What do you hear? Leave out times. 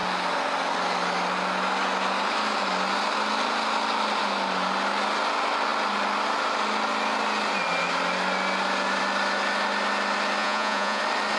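Diesel pickup truck doing a burnout: the engine is held at high revs at a nearly steady pitch that wavers a little, over the hiss of spinning, smoking tires.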